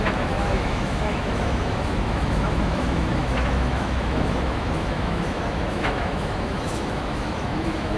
Eda center, Nova Gorica, Slovenia - Traffic in the city
The is a new bar in town and is not that great. Waiting for the piece of pizza an listening to the sounds of the street.